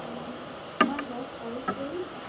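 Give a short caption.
Numeral flash cards handled on a metal binder ring.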